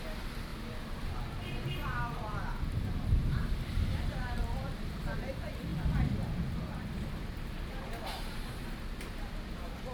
Keelung, Taiwan - Thunderstorms and Traffic Sound
Thunderstorms, Traffic Sound
Keelung City, Taiwan